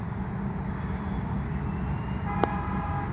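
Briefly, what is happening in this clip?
GEU-20 diesel-electric locomotive approaching with a train, its engine drone growing louder as it nears.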